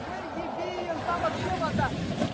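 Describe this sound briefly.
A van's engine running as it drives across lake ice.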